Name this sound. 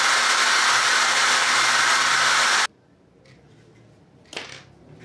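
power tool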